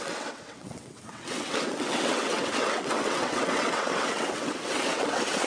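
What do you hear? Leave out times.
Rushing wind on the microphone during a fast downhill run on packed snow, mixed with the hiss and scrape of edges sliding over the piste.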